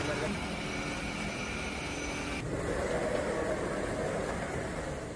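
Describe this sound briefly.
Automatic fabric-cutting machine running in a garment factory: a steady machine noise with a low hum.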